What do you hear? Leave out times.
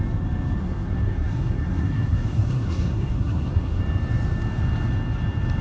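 Freight train cars rolling through a grade crossing: a steady low rumble, heard from inside a car.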